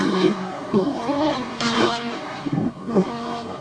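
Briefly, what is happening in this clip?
Dirt bike engines revving hard, their pitch climbing and dropping again and again as the bikes accelerate and back off along the track.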